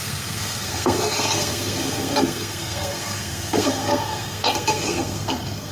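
A cooking utensil scraping and knocking against a pan as fried garlic cloves are lifted out of hot mustard oil, with a faint sizzle of the oil underneath. The knocks and scrapes start about a second in and come in several short clusters.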